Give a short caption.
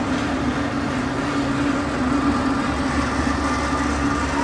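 Steady low rumble of city vehicle traffic, an even drone with a low hum in it and no distinct events.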